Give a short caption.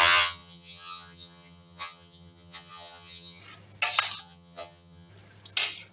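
A metal spoon stirring and scraping inside a stainless steel stockpot of soup, clinking against the pot.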